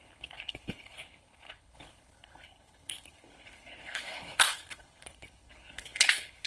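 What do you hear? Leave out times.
A person chewing and smacking mouthfuls of seafood boil close to the microphone.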